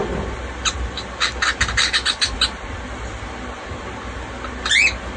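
Cockatiel making a quick run of about ten sharp clicks, then one loud rising chirp about four and a half seconds in.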